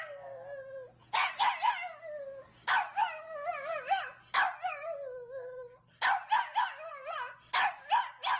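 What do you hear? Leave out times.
French bulldog howling, with long wavering howls giving way to shorter, falling yelps and barks.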